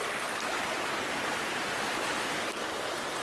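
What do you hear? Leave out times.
Shallow creek water running steadily.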